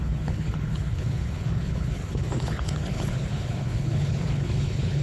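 Steady low outdoor rumble with a few faint scattered clicks.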